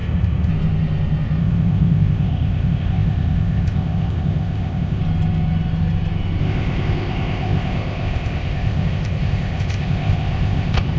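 John Deere tractor engine running steadily under load, heard from inside the cab while it pulls a seed drill, with a few faint ticks over the drone.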